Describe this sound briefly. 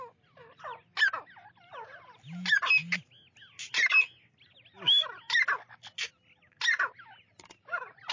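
White teetar (partridges) calling.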